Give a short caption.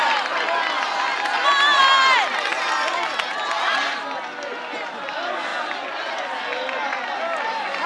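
Crowd of baseball spectators shouting and cheering, many voices overlapping without a break.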